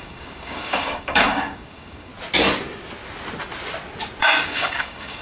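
Metal utensil scraping and clinking against a ceramic plate: a few soft scrapes, a ringing clink about two and a half seconds in, and one sharp click a little later.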